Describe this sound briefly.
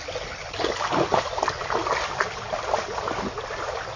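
Small stream running and trickling, a steady wash of water.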